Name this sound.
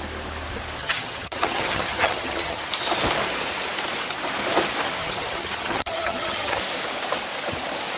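water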